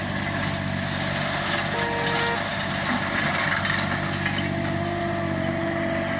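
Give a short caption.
Green Climber LV600 remote-controlled tracked slope mower running steadily under load, its Kohler engine driving the forestry mulching head as it shreds heavy brush. The level dips slightly a few times as the load changes.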